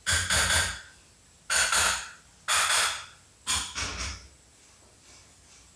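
A person's breathy exhalations, like sighs: four short puffs of breath about a second apart.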